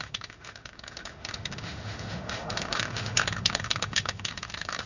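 Aerosol spray-paint can being worked to lay down a coat of paint: a run of irregular sharp clicks and rattles, with a short hiss of spray about three seconds in.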